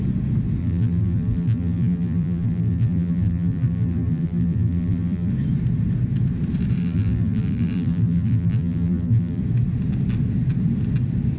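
Jet airliner's engines and rushing air heard from inside the passenger cabin during the climb after take-off: a loud, steady low rumble.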